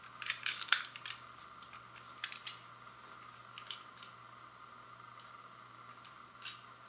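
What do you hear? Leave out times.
Shrink-wrap on a vinyl LP jacket being slit along its edge with a cutting tool: scattered crackles and clicks of the plastic film.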